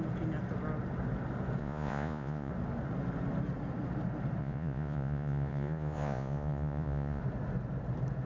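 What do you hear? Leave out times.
Steady car road and engine noise heard from inside the cabin of a moving car.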